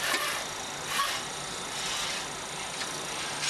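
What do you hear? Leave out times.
Semi-automatic backlight module assembly machine running.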